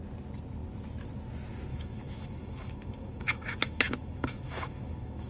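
Denim jeans rustling as they are handled and laid flat on a table, with a quick run of sharp rustles and taps between about three and a half and five seconds in. A steady low hum runs underneath.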